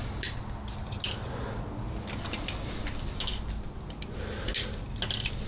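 Inner plastic tabs of a speaker adapter bracket being snapped off with pliers: a scattered series of sharp, short clicks and snaps.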